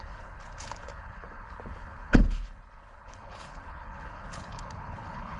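The aluminum door of a Ford F-350 pickup shutting with one loud thump about two seconds in. Footsteps crunch on gravel around it.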